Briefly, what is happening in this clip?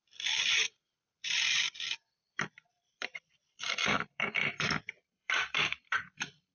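Hook-and-loop (Velcro) halves of plastic toy fruit and vegetables ripping apart as they are cut with a wooden toy knife, mixed with knocks and clacks of the plastic pieces and the wooden knife on a wooden cutting board. Short separate rips and knocks with pauses between them.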